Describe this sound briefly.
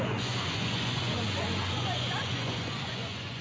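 Busy city street traffic with passers-by talking nearby.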